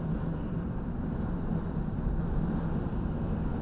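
Steady engine hum and road noise inside a van's cab while driving at an even speed.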